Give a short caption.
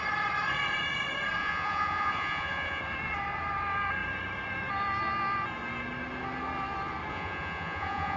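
German emergency-vehicle two-tone siren (Martinshorn) sounding over road traffic, alternating steadily between a high and a low note.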